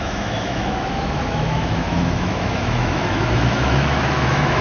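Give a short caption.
Road traffic: cars and trucks driving past, with a steady low engine drone and a few light knocks.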